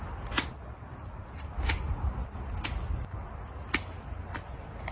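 Hand pruning shears snipping through woody rosemary stems: about six sharp snips, roughly one a second, over a low steady rumble.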